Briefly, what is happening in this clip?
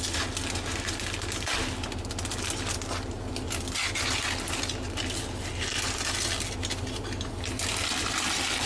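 Newspaper packing and aluminium foil being pulled off a potted plant by hand: irregular crinkling and rustling with occasional sharp crackles, over a faint steady low hum.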